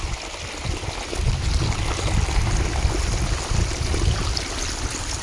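Rainwater trickling and splashing in a small runnel down the stones of a hillside path.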